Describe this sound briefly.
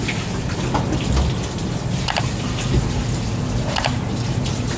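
Tap water running steadily into a washbasin while hands are washed.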